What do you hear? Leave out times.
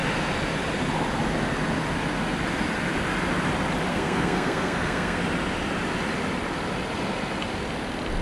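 Steady rushing outdoor noise of wind and road traffic heard while cycling.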